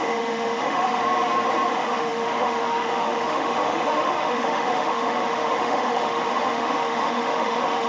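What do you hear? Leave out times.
Old base-station radio transceiver's speaker giving out a strong incoming transmission as a steady, loud rushing noise with a constant hum-like tone in it, the signal meter reading in the red near +30 dB.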